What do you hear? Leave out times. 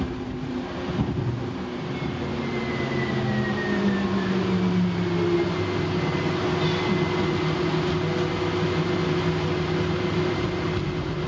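Light rail car running along the track, heard from inside the car: a steady rumble of wheels on rail with the electric drive's layered whine.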